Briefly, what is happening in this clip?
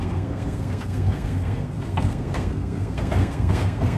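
Electric streetcar running along the track: a steady low rumble with scattered clicks and knocks of the wheels over the rails.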